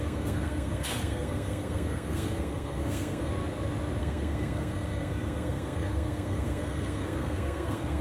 Poznan, Jana III Sobieskiego housing estate - drycleaner’s
binaural recording. standing in front of a 24h drycleaner’s. conversations of the staff and radio choked by hum of commercial washing machines.